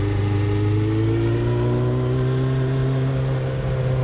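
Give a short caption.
Suzuki Hayabusa inline-four engine running under the rider on a twisty road, its pitch climbing and falling as the throttle is worked through the bends. It drops abruptly a few times, with a steady rush of wind and road noise underneath.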